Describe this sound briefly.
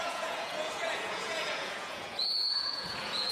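Spectators and coaches shouting in a large echoing sports hall during a wrestling bout.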